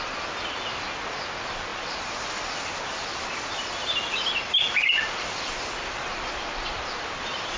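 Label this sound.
bird scarer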